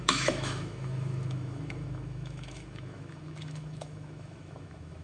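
A metal spoon clinks against an aluminium cooking pot once, about half a second in, as it is lifted from a pot of coconut-milk vegetable stew. A few faint ticks follow over a low steady hum.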